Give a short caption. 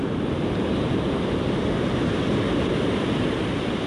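Surf breaking and washing up on a sandy beach.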